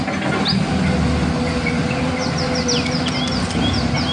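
Small birds chirping in quick runs of short falling notes, thicker from about halfway in, over a steady low hum.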